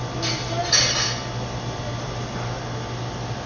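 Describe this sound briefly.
Steady low machine hum.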